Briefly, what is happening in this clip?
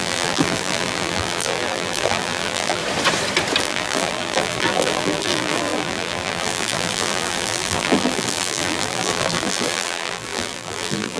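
Birds calling, with a few short low calls, amid scattered clicks, knocks and rustling.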